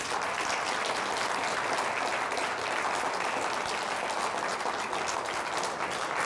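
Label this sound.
applause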